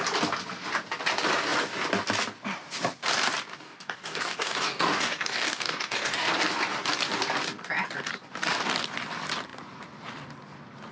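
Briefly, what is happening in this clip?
Dense, irregular rustling and crackling of bags and packaging being rummaged through.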